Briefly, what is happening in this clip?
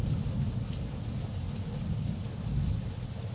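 Heavy rain falling on a concrete courtyard, with runoff water splashing along the ground.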